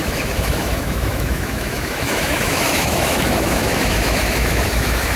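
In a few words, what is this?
ocean waves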